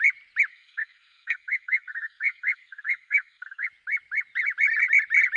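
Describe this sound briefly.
Blue-cheeked bee-eater calling.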